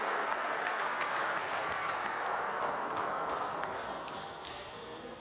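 Table tennis balls clicking off bats and tables, many sharp irregular ticks a second, echoing in a large sports hall over a steady murmur of background noise.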